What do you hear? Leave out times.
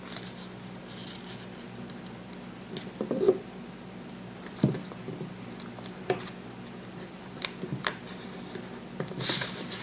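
A sheet of origami paper being folded and creased by hand: soft intermittent rustles and crinkles, with a few longer, louder swishes as folds are pressed flat.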